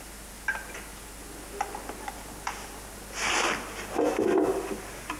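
Light clicks and knocks in a small room, with a brief rustle about three seconds in and a short cluster of louder knocks right after it.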